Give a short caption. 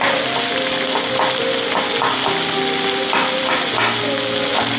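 Tomato and onion sauce sizzling steadily in a frying pan.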